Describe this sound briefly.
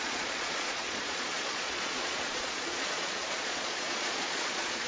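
Several O scale Lionel and Williams toy trains running at once on tubular tin track: a steady, even rushing noise of metal wheels on the rails.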